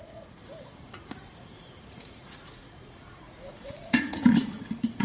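Clattering of a metal lid against an aluminium cooking pot: a quick run of sharp clanks with a ringing tone, starting about four seconds in.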